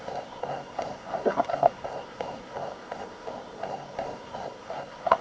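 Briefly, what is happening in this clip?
Homemade model Stirling engine, built from scrap, running steadily at about 120 revs per minute, its crank, flywheel and linkage making an even rhythm of light mechanical clicks.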